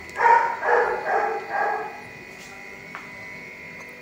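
An animal giving four short calls in quick succession, starting about half a second in.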